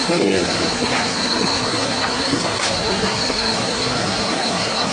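Insects trilling steadily at a high pitch, faint, with a brief faint voice about half a second in.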